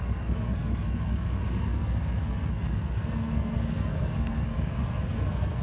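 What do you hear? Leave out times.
Norfolk Southern GE diesel-electric locomotives, led by ES44AC 3674, rolling slowly past close by: a steady, loud engine drone with wheel and rail noise.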